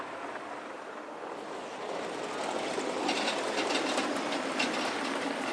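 A vehicle approaching and passing close, its noise building over a few seconds, with a rattle of irregular clicks at its loudest.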